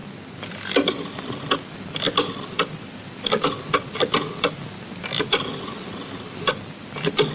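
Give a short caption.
Rotary telephone being dialled: irregular runs of sharp clicks as the dial is wound round and spins back, digit after digit.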